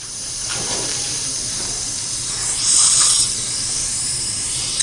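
Dental surgical suction hissing steadily during a tooth extraction, swelling louder for a moment about two and a half seconds in and again near the end, with a sharp click of metal instruments about four and a half seconds in.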